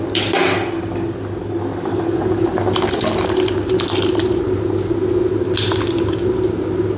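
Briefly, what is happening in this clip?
Stainless steel kitchen vessels clinking and knocking on a glass-top gas stove.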